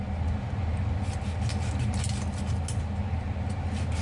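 A cleaver cutting and knocking through raw chicken pieces on a wooden cutting board: a few sharp, irregular knocks and clicks. Beneath them runs a steady low hum.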